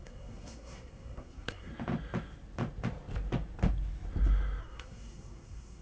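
Large toy figure being handled and laid down on a cutting mat: scattered light clicks and taps, then a couple of heavier thumps about three and a half to four and a half seconds in as it is set down.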